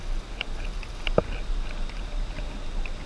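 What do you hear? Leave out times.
Wind rumbling on the microphone outdoors.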